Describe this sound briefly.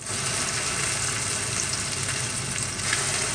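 Tortang dilis fritters (anchovies, bean sprouts and egg batter) sizzling steadily in hot oil in a frying pan.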